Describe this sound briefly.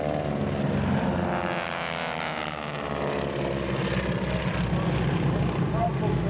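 Radial piston engines of a formation of North American T-6 Texan aerobatic planes, droning loudly as they fly overhead, the sound rising and falling in pitch as the aircraft pass and manoeuvre.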